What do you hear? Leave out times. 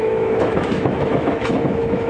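Seibu 2000 series electric train accelerating away, heard from inside the carriage.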